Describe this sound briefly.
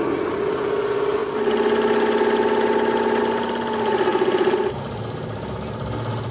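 Makita scroll saw running, its reciprocating blade cutting through paper-covered plywood with a steady motor hum. The level jumps up and down abruptly a few times.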